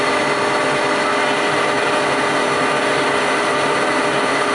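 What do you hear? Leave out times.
General-Gorilla CNC router spindle running, its bit cutting grooves into a wooden board: a steady whine made of several fixed tones over a hiss, holding an even pitch and level throughout.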